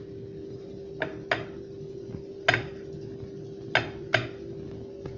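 About six sharp knocks and clicks of a china plate against a stone counter as a fish is pressed and turned in flour on it, over a steady faint hum.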